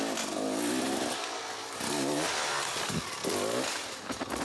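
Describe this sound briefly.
Off-road enduro motorcycle engine revving hard in repeated bursts, its pitch rising and falling, with knocks and clatter as the bike climbs rough ground.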